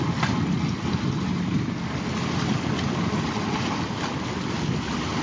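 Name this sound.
wind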